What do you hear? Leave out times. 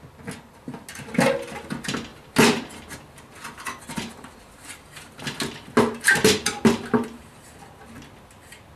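Parts of a Ubiquiti AirFiber 24 radio, its finned aluminium housing and white plastic reflector cradle, knocking and clicking as they are fitted back together by hand. The knocks come irregularly, in small clusters.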